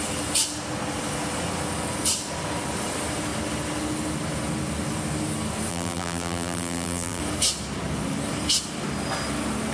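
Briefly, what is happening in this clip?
Road traffic through a steep hairpin bend: engines of cars and a loaded light truck running as they climb through the turn.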